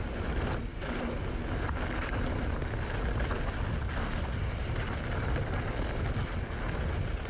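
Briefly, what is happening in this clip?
Mountain bike riding fast down dirt singletrack, heard as a steady rumble of tyres on dirt mixed with wind rushing over the microphone, with scattered sharp clicks and knocks from rocks and the bike rattling.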